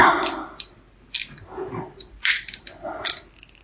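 Needle-nose pliers crimping a metal wire terminal onto 12-gauge stranded wire: a handful of sharp little metal clicks and snaps, the loudest about two and a half seconds in.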